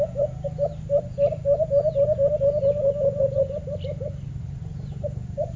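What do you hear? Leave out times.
Caged decoy dove (alimukon) calling.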